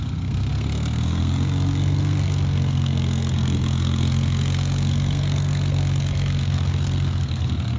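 A Supermarine Spitfire's Rolls-Royce Merlin V12 engine runs at low power as the fighter taxis past, its propeller turning. The steady, deep engine note gets louder about a second in as it comes closest, then eases off a little near the end.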